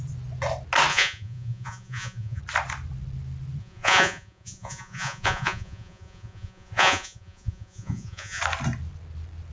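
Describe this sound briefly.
Cardboard rubber-band toy pistol firing shot after shot.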